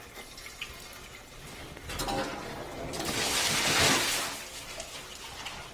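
Water rushing out through the opened main drain of a fire sprinkler riser as the riser is drained down for reset. A short knock comes just after one and a half seconds in, then a loud rush of water swells about two and a half seconds in and fades away after about a second and a half.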